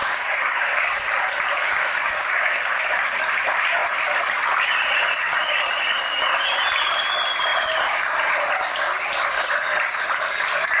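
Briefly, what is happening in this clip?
Audience applause, steady and sustained, with a few high whistles heard over it.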